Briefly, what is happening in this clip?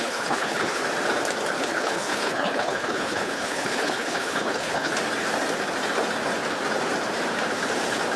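Steady rushing, hissing water noise from the pole-and-line fishing boat's side spray jets showering the sea, mixed with water rushing along the hull. It keeps an even level throughout, with no separate knocks or splashes standing out.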